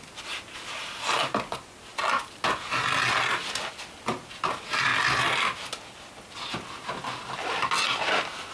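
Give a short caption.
Trowel scraping and raking wet mortar in the joints of a fieldstone wall.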